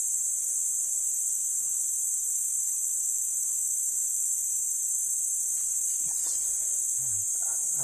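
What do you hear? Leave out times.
Steady, high-pitched shrilling of a forest insect chorus.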